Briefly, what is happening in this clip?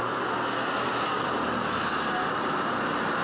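Road traffic driving past: a motor scooter.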